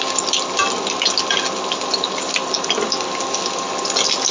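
Battered cauliflower chops deep-frying in hot oil in a wok: a steady sizzle full of small crackles and spits.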